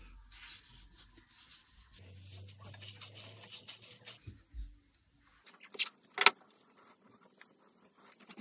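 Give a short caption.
Hands rubbing and rolling pieces of soft bread dough and pressing them into breadcrumbs, a quiet rustling.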